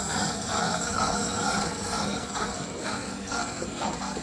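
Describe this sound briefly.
LG front-loading washer-dryer's drain pump humming.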